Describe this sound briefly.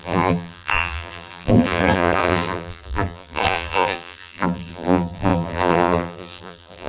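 Brick chimney being broken up with a long-handled hammer.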